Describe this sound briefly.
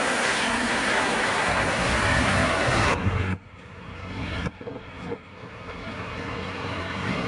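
Double-deck regional passenger train passing close by, its wheels and coaches rushing over the rails.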